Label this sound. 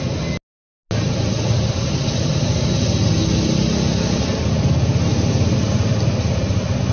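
background noise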